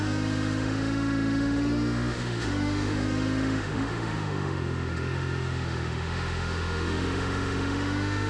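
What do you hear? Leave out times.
Honda CRF110 pit bike's small single-cylinder four-stroke engine being ridden hard. It revs up and drops back again and again.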